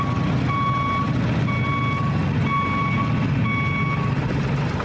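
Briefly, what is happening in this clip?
Tractor engine running steadily at a low, even idle.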